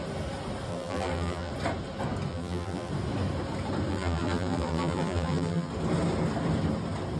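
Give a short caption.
Box-recycling machinery running: a cardboard shredder and a paper dunnage-bag form, fill and seal machine, a loud steady industrial rumble with scattered clacks and knocks.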